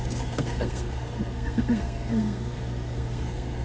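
Car engine idling, a steady low hum heard from inside the cabin, with a sharp click about half a second in and a faint voice in the background.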